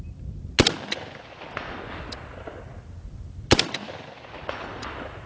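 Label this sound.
rifle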